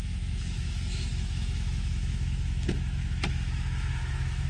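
Lifted 2020 Ram 1500's 5.7-litre Hemi V8 idling with a steady low rumble, and two sharp clicks about three and three-and-a-half seconds in as the driver's door is unlatched and swung open.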